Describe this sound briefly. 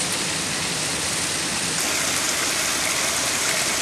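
Stream water running steadily.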